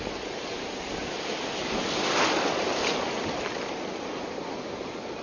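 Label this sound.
ocean waves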